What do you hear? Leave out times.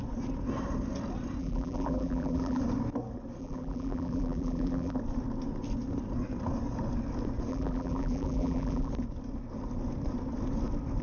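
Cyclocross bike ridden over a bumpy grass and dirt course, heard through an action camera mounted on it: a steady rumble of tyres and wind, with many small rattles and knocks from the bike going over rough ground.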